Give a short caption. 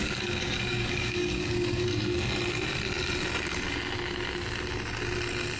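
Wooden stick scraping through fine sand as it is swept in arcs around a marble pivot disc: a steady scraping that swells and eases slightly.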